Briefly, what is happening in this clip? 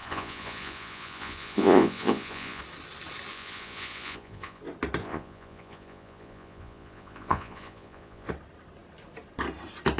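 Kimchi fried rice sizzling in a frying pan while a wooden spatula stirs and scrapes it against the pan.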